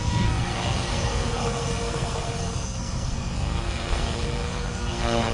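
Align T-Rex 450L Dominator electric RC helicopter in flight at a distance, heard as a faint whine of its brushless motor and rotors. The rotor speed is held at 3,500 rpm by the governor. The pitch glides down through the middle and climbs again near the end as the helicopter moves about.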